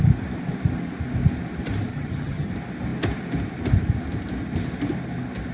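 Computer keyboard keys clicking as a word is typed: a handful of separate keystrokes over a steady low background rumble.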